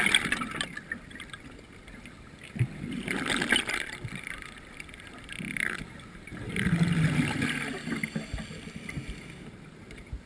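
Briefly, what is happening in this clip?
Scuba regulator exhalations underwater.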